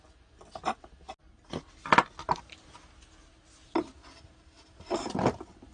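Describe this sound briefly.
Paracord being pulled through a hole in a wooden handle and worked by hand, making a series of irregular rubs and scrapes.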